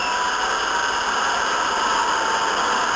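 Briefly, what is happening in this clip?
Hair dryer running.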